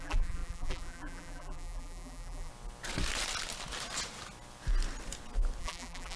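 Foil wrappers of 2021 Panini Mosaic baseball card packs crinkling and being torn open, with a loud rustle about two and a half seconds in and another near the end.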